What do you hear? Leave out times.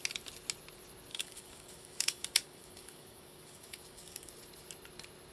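Clear plastic membrane sheets of an IBM Model M keyboard being handled and pulled apart.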